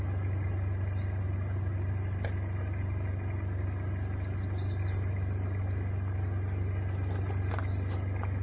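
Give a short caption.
Water running steadily through a hose into a pop-up camper's fresh-water fill inlet as the tank fills, over a steady low hum.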